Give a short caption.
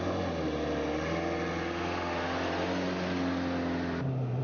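Off-road 4x4 engines running and revving as the vehicles drive a muddy field track.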